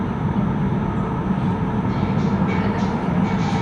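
Steady low rumble and hum of an underground metro station platform, with a few faint short ticks in the second half.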